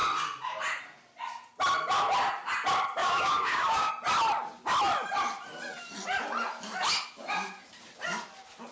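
Several caged shelter dogs barking, many short overlapping barks in quick succession, the barking thinning out a little near the end.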